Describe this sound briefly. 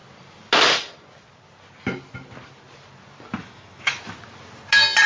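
Hammer blows on steel, each with a short metallic ring, struck to shock a seized, heated multi-groove pulley loose from its jackshaft.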